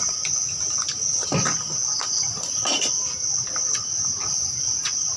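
Night insects chirring: a steady, high-pitched trill, with a few faint clicks and knocks scattered through it, the sharpest about three seconds in.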